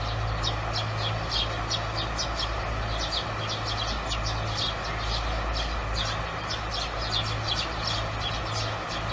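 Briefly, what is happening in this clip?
Barn swallows twittering faintly.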